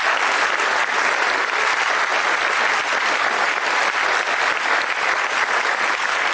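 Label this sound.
applause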